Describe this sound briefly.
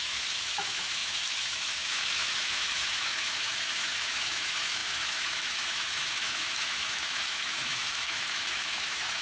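Duck pieces frying in a wok with a steady sizzle. A metal spatula stirs them.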